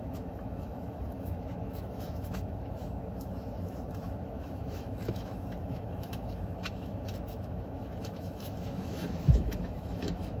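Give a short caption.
Rustling, scraping and clicking of a seatbelt cover being worked onto a car seatbelt, over a steady low rumble.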